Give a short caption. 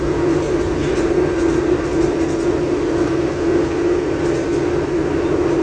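Renfe Cercanías commuter train running at speed, heard from inside the carriage: a steady drone over even rolling noise.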